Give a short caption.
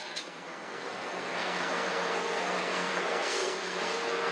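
Kobelco 350 excavator's diesel engine running steadily at a construction site.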